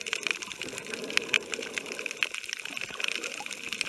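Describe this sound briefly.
Underwater sound from a camera held below the surface over a coral reef: a dense, steady crackle of tiny clicks.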